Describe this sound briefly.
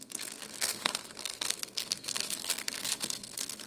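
Clear plastic wrapper on a pack of trading cards crinkling and tearing as it is peeled off by hand, in a dense run of crackles with a few sharper snaps. Shortly before, a cardboard box is handled as its flaps are opened.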